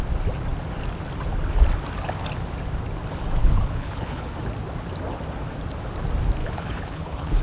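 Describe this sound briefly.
Low, uneven rumble of harbour ambience around a departing cruise ship, swelling several times, over a faint steady hum.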